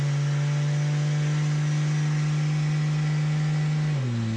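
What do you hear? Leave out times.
Toyota 2JZ inline-six engine heard from inside the car's cabin, driving through a TH400 automatic transmission. The engine note climbs slowly in pitch as the car accelerates.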